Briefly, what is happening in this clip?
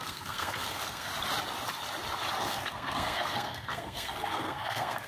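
Water splashing and sloshing, rising and falling in uneven surges.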